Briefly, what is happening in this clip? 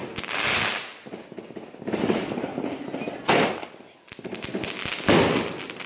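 A 2-inch, 12-shot firework cake firing shells one after another.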